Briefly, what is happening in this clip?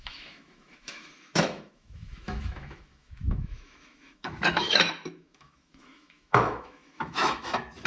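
Kitchenware being set out on a countertop: plates, bowls, a metal box grater and a frying pan put down one after another, making irregular clunks, clatters and scrapes.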